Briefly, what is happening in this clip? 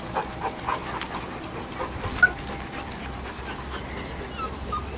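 Six-week-old golden retriever puppies whimpering and yipping in short, high squeaks that bend in pitch, scattered irregularly throughout.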